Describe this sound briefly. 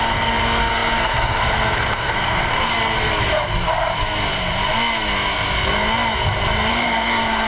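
Suzuki Swift Sport rally car's engine driven hard through the gears, heard from a bumper-mounted camera. The revs climb and drop back at each upshift, several times. Early on the engine slows and the revs waver before it pulls up again, all under heavy wind and tyre noise.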